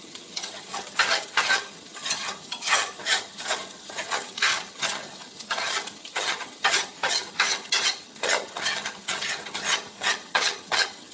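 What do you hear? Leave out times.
Sliced carrots, parsnips and garlic sizzling in a metal frying pan while metal tongs stir and scrape them against the pan.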